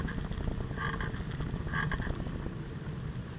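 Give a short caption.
Ride noise from a bicycle-mounted camera rolling on an asphalt path: a steady low rumble of tyre and frame vibration.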